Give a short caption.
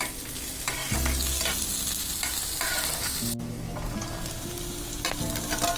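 Chopped onion, garlic and vegetables sizzling in hot oil in a non-stick frying pan, with a metal spoon scraping and clicking against the pan as they are stirred.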